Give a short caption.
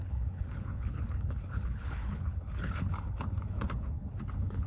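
Knife blade scraping along a wooden stick, carving a feather stick: an irregular string of short scrapes and clicks.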